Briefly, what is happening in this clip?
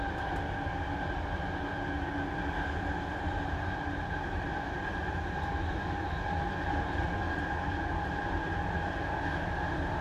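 Traction motors of a Sydney Trains camshaft-controlled electric train whining steadily at speed over the rumble of wheels on track.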